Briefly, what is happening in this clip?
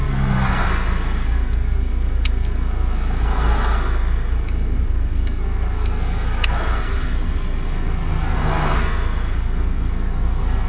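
Road traffic: vehicles passing one at a time, about seven in all, each a swelling and fading whoosh of tyre and engine noise.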